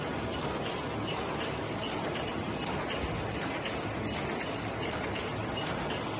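Model 450B square-bottom paper bag machine running: a steady mechanical din with a sharp click repeating about every three-quarters of a second.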